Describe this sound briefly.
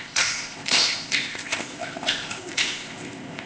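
Close-miked chewing of glazed pork ribs: wet mouth clicks and lip smacks at an uneven pace.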